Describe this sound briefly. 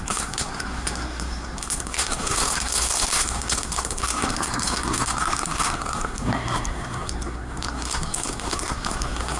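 Plastic sticker packets and sheets of adhesive pearls and gems crinkling and rustling as they are sorted through in a plastic box, with scattered light clicks.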